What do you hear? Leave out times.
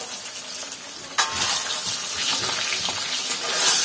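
Turmeric-and-salt-coated boiled eggs sizzling in hot oil in a steel kadhai.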